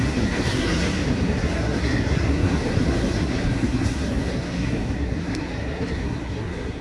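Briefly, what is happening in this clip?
Double-stack intermodal container cars rolling past on jointed track: a steady rumble and clatter of steel wheels on rail.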